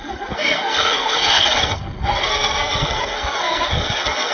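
Motor and gears of a 1/10-scale RC crawler truck whining, the pitch rising and falling with the throttle, over low rumbles and thumps. The sound drops out briefly about two seconds in.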